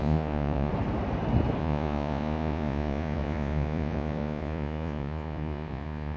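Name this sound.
ambient noise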